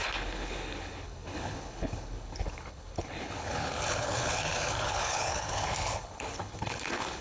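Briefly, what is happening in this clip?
A marking knife with a Stanley blade, drawn along a steel rule, slicing thin plastic micro-finishing film into strips on a cutting mat: quiet scratchy cutting strokes.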